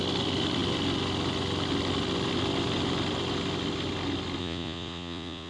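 Light aircraft's piston engine and propeller idling steadily, fading away over the last couple of seconds.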